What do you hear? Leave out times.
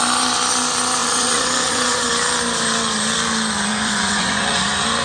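Dodge diesel pickup pulling the sled under full load.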